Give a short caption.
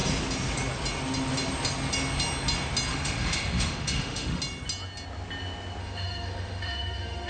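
A freight train of autorack cars rolls past.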